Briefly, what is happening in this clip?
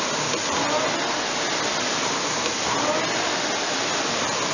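Concept2 indoor rower's air flywheel whooshing steadily under hard rowing.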